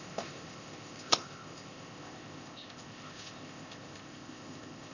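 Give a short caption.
Meat cleaver chopping roasted duck on a thick round wooden chopping block: sharp knocks, a few single ones early.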